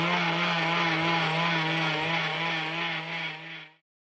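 Pedal-powered bike blender spinning hard: the bicycle wheel turns a roller that drives the blender blade, giving a steady whine whose pitch wavers slightly and rhythmically. It cuts off abruptly about three and a half seconds in.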